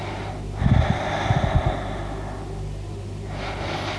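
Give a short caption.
A woman's slow, deep breaths, about three, taken while holding an abdominal crunch, heard close on a clip-on microphone. Each stronger breath comes with low puffs of air on the microphone.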